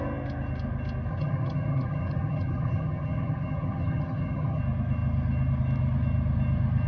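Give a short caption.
Approaching GE ES44AC diesel freight locomotive CN 2951 sounding its Nathan K5HL five-chime horn for the grade crossing.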